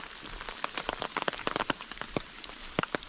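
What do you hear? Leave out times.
Steady rain falling.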